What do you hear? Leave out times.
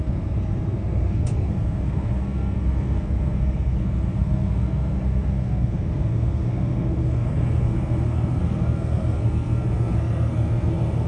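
Heavy truck's diesel engine and road noise running steadily at speed, a loud, even low drone with no change in pace.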